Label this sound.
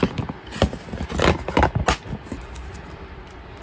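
plastic packaging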